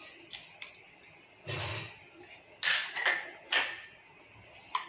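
Glass bowl clinking against the rim of a steel mixer-grinder jar as roasted chutney ingredients are tipped and scraped in: a few short sharp clinks, with a brief soft rustle about two seconds in.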